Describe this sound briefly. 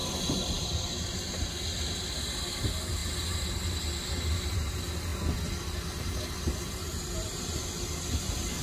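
Railway train running, a steady rumble with the wheels clacking over the rail joints.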